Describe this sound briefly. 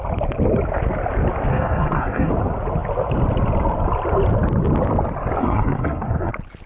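Creek water heard through a camera microphone held underwater: a muffled, dense rush with many small clicks and knocks and no high end.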